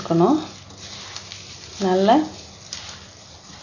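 Two brief spoken phrases, near the start and about two seconds in, over a faint, steady crackling hiss from a hand squeezing and mixing gram-flour batter with chopped spinach and potato.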